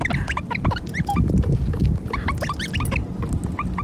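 Wild crimson rosellas and a king parrot chirping in a rapid run of short, high calls at a seed bowl, with a few light clicks among them.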